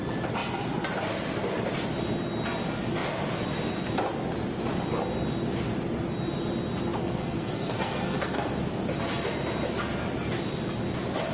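Rotor aluminium die-casting machine running in a workshop: a loud, steady mechanical din with a faint steady hum and occasional short metallic clanks every few seconds.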